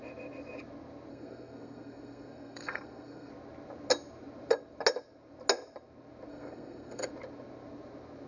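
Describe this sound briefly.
ProtoTrak CNC lathe running, its spindle spinning as a tool turns a small metal rod.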